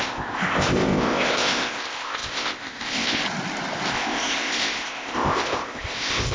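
Small waves breaking and washing over a pebble beach, the surf swelling and easing every second or two.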